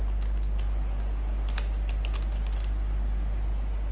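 Computer keyboard being typed on, irregular quick keystrokes as a line of code is entered, over a steady low hum.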